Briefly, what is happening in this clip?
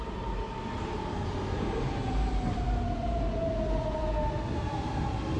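Brasília metro electric train running through a station, its motor whine falling in pitch as it slows over a low rumble.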